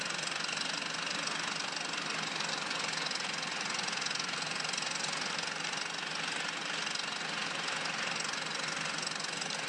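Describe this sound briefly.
Steam donkey yarding engine working its main lines.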